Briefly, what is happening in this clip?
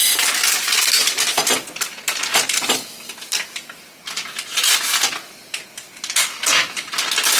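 Scattered clinks and knocks of dishes and cutlery.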